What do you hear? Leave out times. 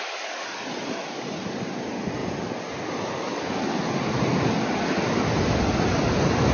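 Ocean surf breaking and washing up a sandy beach, swelling and fading with each wave. Now and then, gusts of wind rumble on the microphone.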